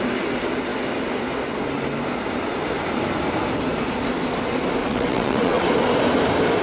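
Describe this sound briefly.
Rhaetian Railway Ge 4/4 II electric locomotive hauling a freight train of tank and covered wagons past: steady rumble and clatter of wheels on the rails, loudest as the train goes by.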